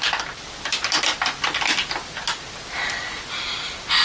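Drinking from a drink can: a run of light, irregular clicks and taps, then a soft breathy rush of air from about three seconds in.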